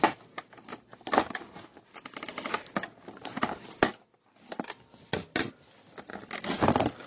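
Scissors snipping at the ties that hold a toy to its cardboard packaging, with crinkling and rustling of the packaging between a run of sharp clicks. The sound drops out briefly about four and a half seconds in.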